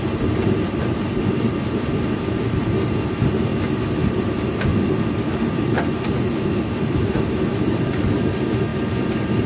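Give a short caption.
A steady mechanical drone with a few steady tones in it, with a handful of faint sharp clicks from a small ratchet turning the bolt of a homemade rivnut-setting tool.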